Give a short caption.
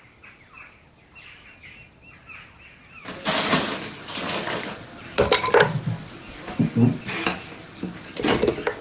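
Chopped onion pieces tipped from a glass bowl onto raw mutton in a cooking pot.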